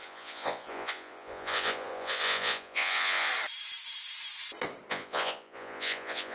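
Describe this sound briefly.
Workshop sounds of taking apart microwave transformers.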